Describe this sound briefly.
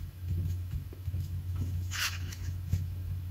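A marker pen writing on paper: faint scratches and small taps of the tip.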